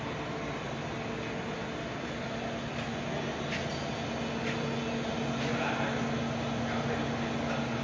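Okuma MC-5VA vertical machining center running on test: a steady mechanical hum with a few held tones, with a few faint ticks about halfway through.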